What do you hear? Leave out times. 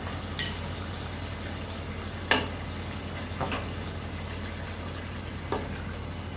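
Kitchen handling sounds.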